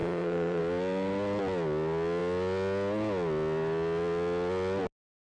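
Sleep-engine drag bike engine on a loud exhaust, accelerating hard through the gears. The pitch climbs, drops at a shift about two seconds in, climbs again, drops at a second shift about three and a half seconds in, and climbs once more before cutting off suddenly near the end.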